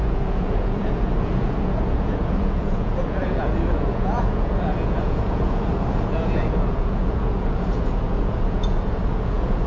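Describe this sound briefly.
Ship's engine-room machinery running: a loud, steady drone with a deep rumble and a steady hum of several tones.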